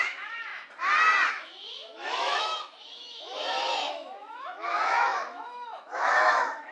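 A class of young children reciting the Telugu alphabet aloud in unison, the letters chanted in a steady rhythm, about one loud call every second and a quarter.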